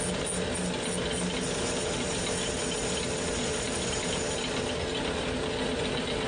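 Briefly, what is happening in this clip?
Metal lathe running while a small boring bar cuts the bolt-nose recess into the face of a rifle barrel's threaded tenon: a steady machine hum.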